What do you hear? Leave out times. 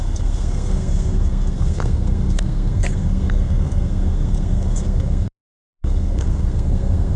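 Steady low rumble of a car's engine and road noise heard from inside the cabin, with a few faint sharp clicks.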